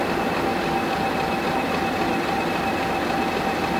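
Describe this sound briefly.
British Rail Class 50 diesel locomotive 50027 'Lion' idling at a standstill. Its English Electric 16-cylinder engine runs steadily, with a steady whine of several held tones over the engine noise.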